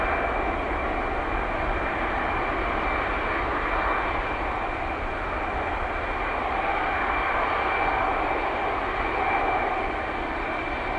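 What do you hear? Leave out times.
Airbus A340-200's four CFM56-5C turbofan engines at takeoff power during the takeoff roll: a steady jet roar with a high whine over a deep rumble. It fades gradually as the aircraft moves away down the runway.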